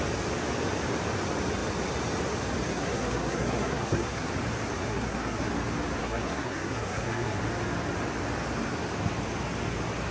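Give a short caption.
Conveyor car wash tunnel running: water spraying and MCWW Crossover cloth wrap brushes spinning against a car, over a steady low machinery hum.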